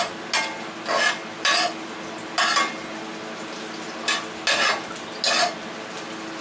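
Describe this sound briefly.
A utensil scraping and stirring sautéed onions in a metal frying pan: about a dozen short, irregular scrapes against the pan over a low, steady sizzle of frying.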